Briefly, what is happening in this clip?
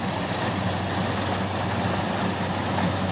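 Kubota DC-80 Plus rice combine harvester running steadily under load as it cuts and threshes rice: a continuous low diesel engine drone with machinery noise over it.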